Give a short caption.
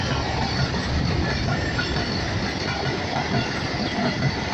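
Mehran Express passenger coaches rolling past close by at speed, with a loud, steady rush of wheel and rail noise.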